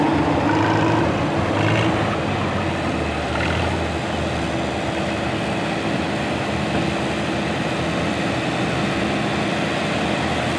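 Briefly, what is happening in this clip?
Tractor engines running as parade tractors pass at low speed: a John Deere 4020 going by mid-way.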